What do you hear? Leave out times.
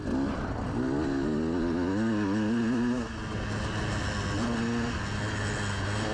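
Off-road motorcycle engine revving hard, its pitch climbing and dropping repeatedly as the throttle is worked.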